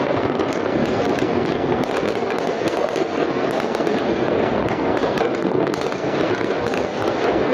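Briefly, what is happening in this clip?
New Year's fireworks and firecrackers going off all around in a dense, unbroken barrage of crackles, pops and bangs that merge into a steady din.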